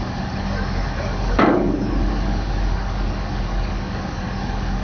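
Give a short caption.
The dump truck's 8.1-litre V8 gasoline engine running steadily at idle.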